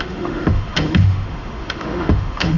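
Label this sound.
pump dispenser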